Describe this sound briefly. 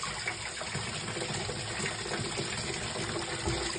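Running water gushing steadily, a continuous rush with no break.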